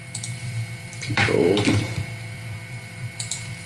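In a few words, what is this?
computer mouse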